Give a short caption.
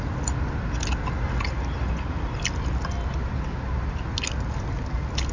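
Close-up chewing and biting of cooked octopus tentacles, with scattered short, wet mouth smacks over a steady low rumble.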